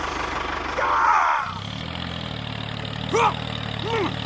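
An engine running steadily with a fast pulsing beat; about one and a half seconds in its note changes to a smoother, steady hum. Short rising-and-falling chirps sound over it about a second in and twice near the end.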